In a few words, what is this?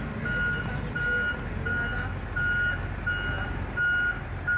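reversing alarm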